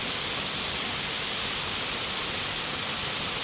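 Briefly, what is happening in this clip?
Waterfall on a river, water falling in a steady, even rush with no change.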